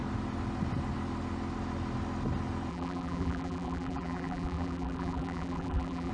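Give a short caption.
International DT466 7.6-litre straight-six turbo diesel idling steadily.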